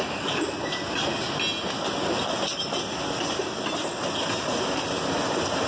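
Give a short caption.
Freight train rolling slowly past in reverse, its wheels clacking and rattling over the rails.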